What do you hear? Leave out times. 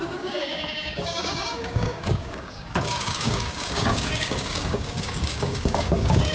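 Recently weaned Alpine goat kids bleating several times.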